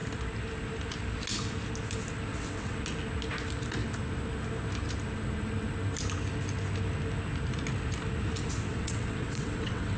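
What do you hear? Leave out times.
Scattered small clicks and taps of metal parts being handled as a snap ring is fitted back onto the valve seat puller head's housing.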